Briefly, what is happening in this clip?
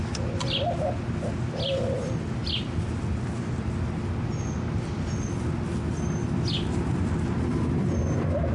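Birds calling outdoors.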